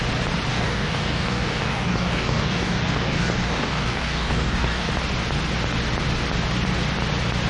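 Steady hiss with a low mains hum and faint scattered crackle: the background noise of an old film soundtrack.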